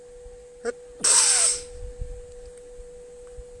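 A man blowing his nose into a cloth: one loud, noisy blast about a second in, lasting about half a second.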